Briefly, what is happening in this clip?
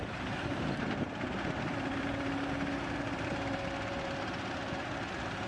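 Kobelco SK200 hydraulic excavator working in sand and gravel: its diesel engine runs steadily under load with a droning hydraulic note that comes and goes, over scattered knocks and scraping from the bucket in the gravel.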